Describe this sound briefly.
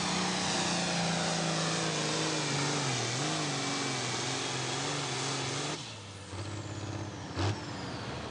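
Ford farm tractors' diesel engines running hard at full throttle while pulling a weight-transfer sled.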